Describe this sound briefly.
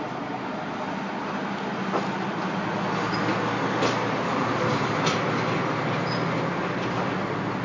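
Sri Lanka Railways Class MT 875 railcar approaching and passing close.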